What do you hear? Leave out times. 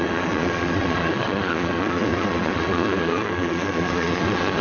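Freight train tank cars rolling past a grade crossing, their wheels clicking steadily over the rail joints, with a crossing-signal bell ringing steadily throughout.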